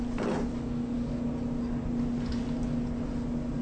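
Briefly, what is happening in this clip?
Metal kitchenware and dishes clinking and knocking in a small restaurant kitchen.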